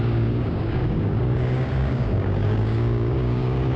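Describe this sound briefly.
Sport quad's engine at racing speed, its pitch climbing and dropping again and again as it revs up through the gears and backs off for corners, with a steady rush of wind and road noise.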